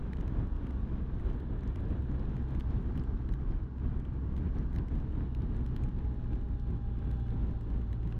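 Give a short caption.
BMW R1250 GS Adventure's boxer-twin engine holding a steady cruise at road speed, under a continuous rush of wind and road noise.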